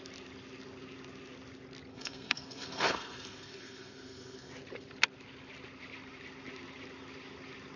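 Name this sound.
trolling motor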